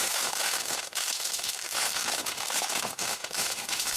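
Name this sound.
plastic wrapper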